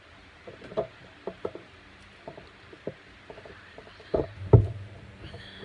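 Handling noise of a camera being moved: a string of soft knocks and bumps, with two heavier thumps about four and a half seconds in.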